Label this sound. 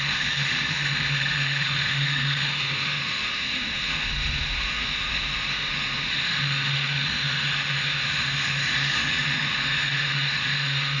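CNC mill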